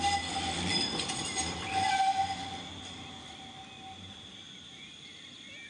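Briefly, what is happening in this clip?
Electric street tram approaching, passing close and moving away.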